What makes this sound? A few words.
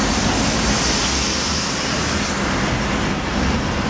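construction machinery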